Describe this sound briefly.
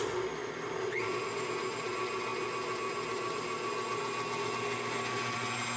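Electric tilt-head stand mixer running steadily on medium speed, its beater creaming softened butter in a stainless steel bowl.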